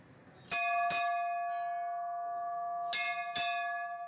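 Large hanging brass temple bell rung by hand: four strokes in two quick pairs, the first pair about a second in and the second a little after three seconds, with the bell ringing on between them.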